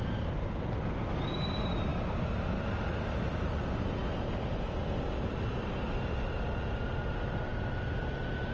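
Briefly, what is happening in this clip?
Steady traffic and road noise heard from a moving bike, with a heavy rumble of wind on the microphone and a few faint whines that rise and fall in pitch.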